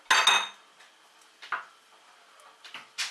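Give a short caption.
Kitchen bowls being handled while beans and lentils are tipped into a food processor bowl.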